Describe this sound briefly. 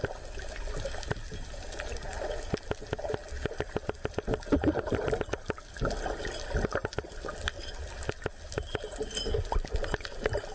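Underwater water noise heard through a camera in the sea: gurgling, sloshing water with many sharp clicks scattered throughout.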